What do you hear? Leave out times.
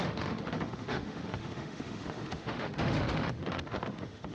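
Wind buffeting the microphone of a moving motorcycle, with the motorcycle's running and road noise underneath. The loudness surges and dips unevenly.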